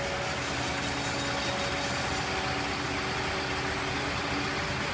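Caterpillar 299D XHP compact track loader's diesel engine running steadily as the machine carries a load of steel building framing on its forks, with a few steady tones held over the engine noise.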